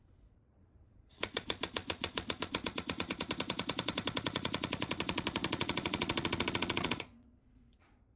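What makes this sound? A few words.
power hammer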